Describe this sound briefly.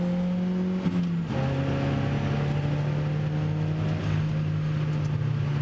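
Opel Speedster's 2.2-litre four-cylinder engine running hard under acceleration, heard from inside the cabin.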